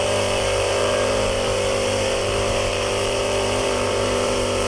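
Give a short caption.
Small engine of a backpack power sprayer running.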